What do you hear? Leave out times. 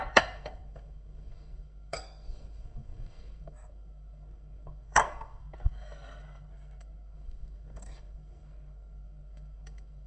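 Ceramic bowls and a ceramic plate clinking and knocking as they are handled and set down on a granite countertop.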